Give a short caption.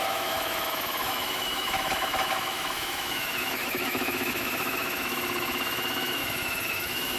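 Cordless drill driving a 1¼-inch hole saw through the double-layer sheet-metal lid of a steel ammo can: a steady run with a high squeal of the saw teeth cutting metal. This is the cut through the top layer of the lid.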